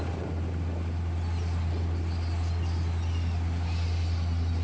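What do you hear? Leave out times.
Tour boat's engine running with a steady low drone under the rushing of its wake.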